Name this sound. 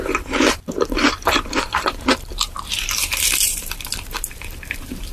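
chewing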